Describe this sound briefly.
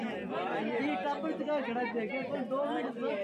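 Many people talking at once, with overlapping voices of men, women and children forming steady crowd chatter.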